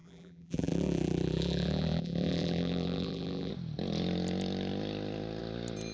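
Yamaha YZ 250 dirt bike engine accelerating hard, its pitch climbing with two short dips about 2.1 and 3.5 seconds in as the rider shifts up, then pulling steadily. It starts after a brief quiet moment with a falling whistle, and a few short clicks and chimes come near the end.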